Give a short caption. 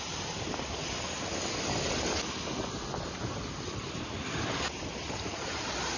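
Ocean surf washing ashore, with wind buffeting the microphone in a low, uneven rumble.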